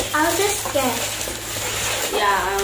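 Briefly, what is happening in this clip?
Speech only.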